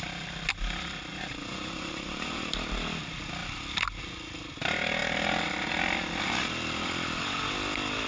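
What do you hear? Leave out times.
Dirt bike engine running and changing revs while riding a rough, narrow dirt trail.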